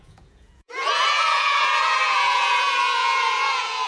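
A group of children cheering together, one long held shout of many voices that starts abruptly about a second in and stays steady.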